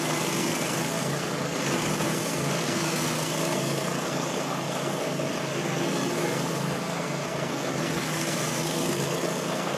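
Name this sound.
stump grinder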